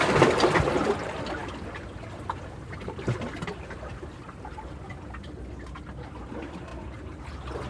Villefranche-sur-Mer, France - Villefranche sea sounds
Sounds of the waves being broken up from within the rocky jetty. Mics were under some rocks and close to the water, so sounds from outside the jetty are reduced.
(Zoom H4n internal mics)